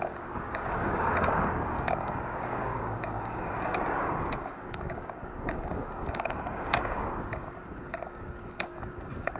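Riding on a bicycle along a paved road: wind rushing over a handlebar-mounted camera's microphone with tyre and road noise, swelling twice, and frequent small clicks and rattles from the bike and its mount.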